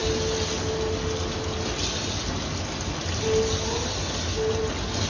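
Kitchen tap running water onto a sea bream in a stainless steel sink as hands rinse and rub the fish clean, a steady splashing.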